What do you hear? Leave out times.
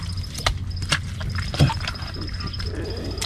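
Wet mud squelching and smacking as a hand digs deep into a mud crab's burrow, with scattered sharp slaps.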